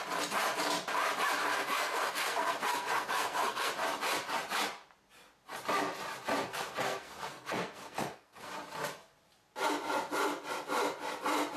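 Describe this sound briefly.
Hand saw ripping a softwood board lengthwise.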